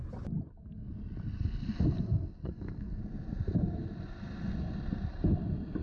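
Muffled underwater noise heard through a submerged camera, a steady dull wash with low thumps every second or two. For the first moment, before that, there is wind and boat noise above the water.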